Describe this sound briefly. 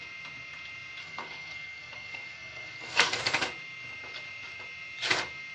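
Cordless drill-driver with a screwdriver bit running in two short rattling bursts on a geyser valve screw.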